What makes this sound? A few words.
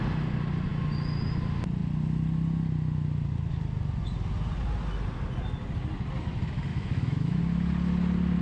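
motorcycle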